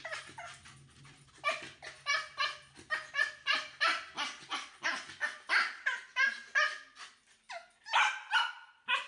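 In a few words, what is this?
dog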